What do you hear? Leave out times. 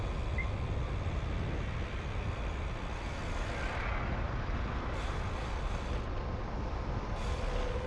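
City road traffic heard from a moving bicycle: a steady low rumble of passing vehicles, trucks among them.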